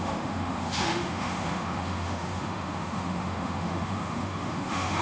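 Excavator-mounted disk grinder (brush mulcher) at work: the machine's engine runs with a steady low drone. Short bursts of hiss come about a second in and again near the end.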